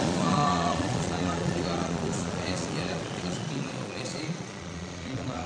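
A few sharp clicks of small parts being handled on a motorcycle's fuel-pump assembly, over a steady background rumble.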